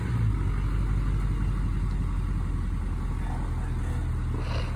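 Engine of the shed-delivery rig idling steadily, a low even hum.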